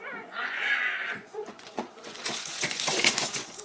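A baby and an adult making playful noises: short squealing sounds near the start, then breathy, hissing noises and a louder burst of rustling and breath as the adult nuzzles the baby's face.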